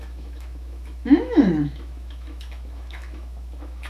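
A person eating a fried chicken tender: a brief hummed "mmm" about a second in, its pitch rising and then falling, followed by faint chewing and mouth clicks.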